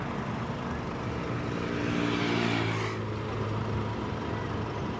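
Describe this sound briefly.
Road traffic passing close by: cars and pickup trucks going past one after another over a steady traffic hiss.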